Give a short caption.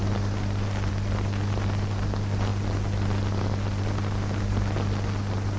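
Steady low hum with an even hiss: the background noise of an old film soundtrack, with no other sound.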